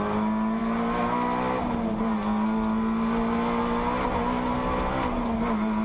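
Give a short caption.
Rally car engine heard from inside the stripped cabin, running hard at high revs. The pitch holds high.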